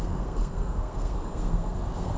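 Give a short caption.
Steady low rumble of a car driving slowly on a city street, heard from inside the cabin: engine and tyre noise.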